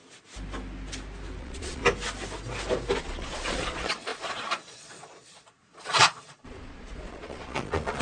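Cardboard toy box being handled and opened, with cardboard rubbing and scraping as a plastic toy truck is slid out. A few sharp knocks, the loudest about two-thirds of the way through and near the end.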